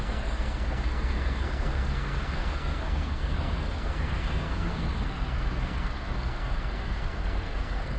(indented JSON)
{
  "title": "cologne, barbarossaplatz, verkehrszufluss pfälzer strasse - koeln, barbarossaplatz, verkehrszufluss pfälzerstrasse 02",
  "description": "strassen- und bahnverkehr am stärksten befahrenen platz von köln - aufnahme: nachmittags\nsoundmap nrw:",
  "latitude": "50.93",
  "longitude": "6.94",
  "altitude": "55",
  "timezone": "GMT+1"
}